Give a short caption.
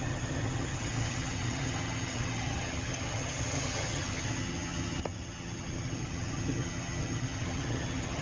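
Honda CRF150L's single-cylinder four-stroke engine running as the motorcycle is ridden, its note stepping up and down several times, over steady wind and road noise.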